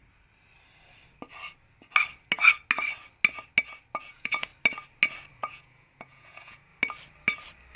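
Wooden spatula knocking and scraping against a cake plate while spreading a thick chocolate-cherry topping: a run of sharp knocks, roughly three a second, each with a brief ring, starting about one and a half seconds in.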